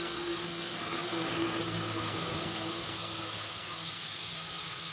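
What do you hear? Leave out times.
Steady high hiss of compressed air escaping.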